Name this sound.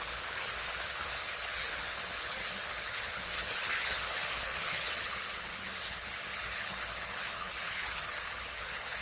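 frying food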